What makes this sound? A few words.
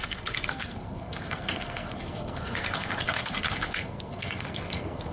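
hand washing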